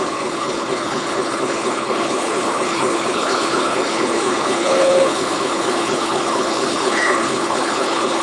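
Radio-controlled Komatsu excavator's motors running with a steady whine as the machine digs and moves on its tracks, with a brief higher tone about halfway through.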